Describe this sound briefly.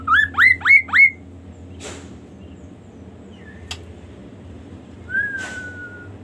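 Caged kaso-kaso bird whistling.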